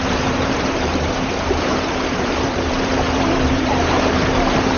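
Small electric boat under way: water rushing past the hull as an even wash, over a steady low hum from the electric motor.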